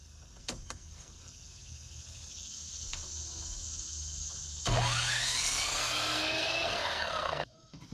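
Miter saw motor spinning up about four and a half seconds in and running for under three seconds, its pitch rising at the start and sagging toward the end as it cuts a 45-degree angle in trim; it cuts off abruptly. Before it, a few light clicks and knocks.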